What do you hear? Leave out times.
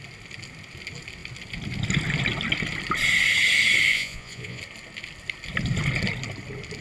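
Scuba diver breathing through a regulator underwater.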